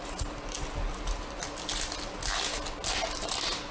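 Foil trading card pack being crinkled and torn open by hand. Soft crackling first, then three short ripping rasps in the second half, the last the loudest.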